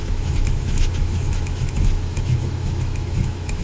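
Red felt-tip marker writing on paper: faint, scattered scratchy strokes and taps over a low steady hum.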